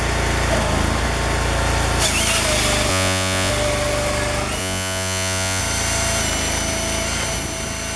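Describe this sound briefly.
Firewood processor at work: its engine and hydraulics run steadily with a whine that rises and falls as the machine loads up. Its saw bar with .404 chain cuts through logs in several stretches, and split pieces of firewood knock and clatter down, with a couple of sharp knocks.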